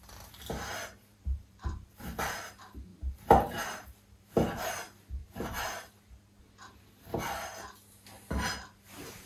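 Kitchen handling noises during food preparation: irregular rustles, scrapes and light knocks, roughly one a second.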